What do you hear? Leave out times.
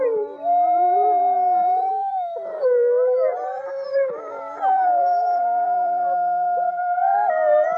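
Several wolves howling together in chorus, overlapping voices holding long notes and sliding up and down in pitch.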